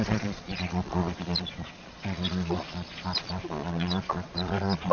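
River otters wrestling and calling: a quick run of short chirps, squeaks and grunts, over a low steady hum.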